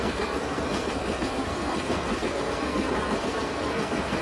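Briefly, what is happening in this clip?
A passenger train's coaches passing at speed, wheels clattering steadily over the rail joints in a rapid, even clickety-clack along with the rumble of the running gear.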